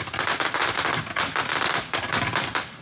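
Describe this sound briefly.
Aerial fireworks crackling: a dense, rapid run of sharp pops from crackling stars.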